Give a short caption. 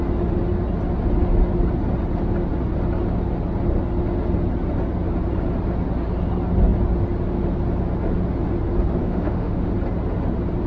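Steady drone of a semi-trailer truck's engine and tyres heard from inside the cab while cruising at constant speed.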